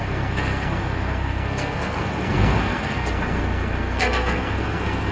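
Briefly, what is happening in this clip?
MAN heavy truck's diesel engine running at a steady low idle, with scattered knocks and clanks.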